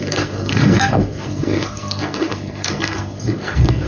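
A person chewing a fried roll close to the microphone: soft, uneven mouth sounds with small clicks.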